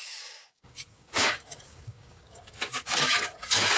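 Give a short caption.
Angle grinder with a cut-off disc steadily cutting through steel bar stock.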